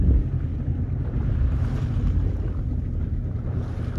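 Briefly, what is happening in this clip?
A boat engine running steadily with a low, even hum, with wind gusting on the microphone over choppy water.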